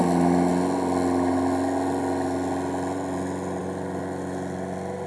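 JCB backhoe loader's diesel engine running steadily as the machine drives off, fading gradually as it moves away.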